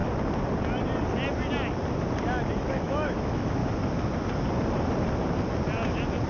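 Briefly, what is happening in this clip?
Steady, loud wind noise from the airflow over a camera microphone under an open parachute canopy.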